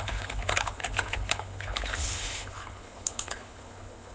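Computer keyboard typing, a quick run of keystrokes for about two and a half seconds, followed a little later by a couple of sharp mouse clicks.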